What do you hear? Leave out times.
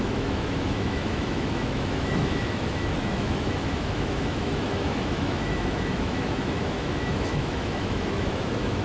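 Steady rumble and hiss of an underground metro station's background noise, with a faint steady high-pitched tone over it.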